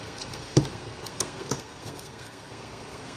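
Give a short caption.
Small clicks and taps of iPhone 4 parts being handled and pressed back into the phone's metal-and-glass housing during reassembly.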